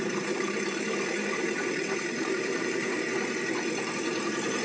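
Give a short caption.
A machine running steadily with a rattling clatter, unchanged throughout.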